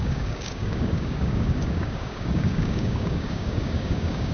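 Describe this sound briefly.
Wind buffeting the microphone: a loud, uneven low rumble, with a few faint clicks over it.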